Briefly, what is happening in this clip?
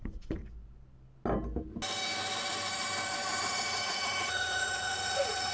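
A marker scratching across a wood board.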